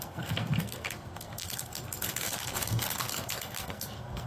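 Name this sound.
plastic bag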